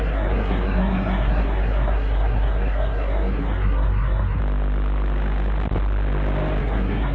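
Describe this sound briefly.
Motors and propellers of an Arfun 90mm micro racing quadcopter heard through its onboard camera's microphone, loud and continuous: a steady low buzz with a higher whine that rises and falls in pitch as the throttle changes.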